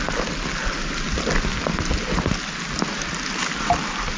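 Rain falling: a steady fine hiss with scattered sharp ticks of drops.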